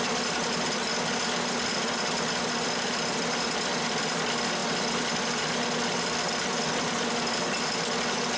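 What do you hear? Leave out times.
12-inch Atlas/Craftsman lathe running steadily under power longitudinal feed while a round-nose tool turns a taper on 3/4-inch aluminum bar. A steady mechanical whine of several tones over a noisy hum.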